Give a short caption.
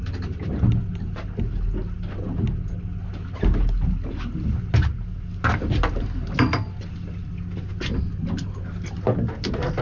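A boat's outboard motor idling steadily, with scattered knocks and clatters over it.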